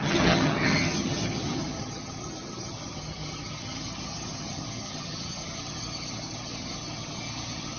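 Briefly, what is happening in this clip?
Wood-Mizer LT35 portable band sawmill running, its engine hum growing louder as the sawhead comes down the track.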